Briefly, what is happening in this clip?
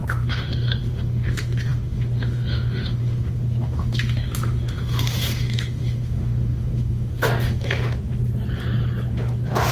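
Biting and chewing a crumb-coated Korean corn dog.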